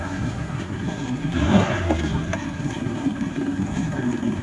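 Outboard motor of a small wooden fishing boat running at idle, a steady low rumble, with a brief louder noise about two seconds in.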